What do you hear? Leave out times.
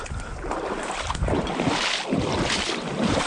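Wind buffeting the microphone, with irregular surges of water sloshing in a shallow pond.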